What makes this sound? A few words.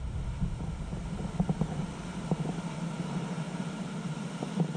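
ocean surf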